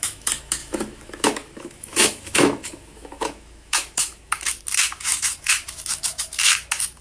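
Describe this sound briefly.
Toy play food of wood and plastic being handled and cut with a wooden toy knife: a steady run of sharp clicks and taps, with short rasps as velcro-joined fruit halves are pulled apart.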